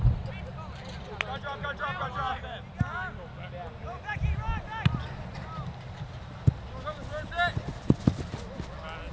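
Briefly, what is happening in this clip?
Indistinct shouts and calls of players and spectators across a soccer field, with a few sharp knocks.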